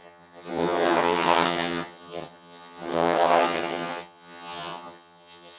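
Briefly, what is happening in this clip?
Zip on a Fox Frontier XD bivvy's fabric panel being drawn along.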